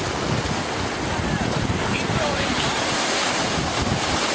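Wind buffeting the microphone over a steady wash of ocean surf.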